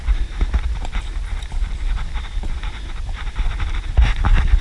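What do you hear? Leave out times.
Running footfalls on a dirt and rock forest trail: a quick, uneven series of low thuds over a low rumble.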